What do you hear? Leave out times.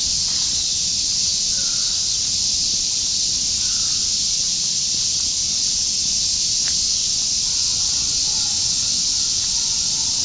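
Steady hiss of falling rain, with a few faint, short calls scattered in the background.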